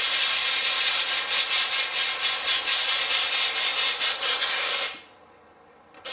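Double-action airbrush spraying thinned black paint, a steady hiss of air and paint mist. About four and a half seconds in it cuts off for roughly a second, then starts again just before the end.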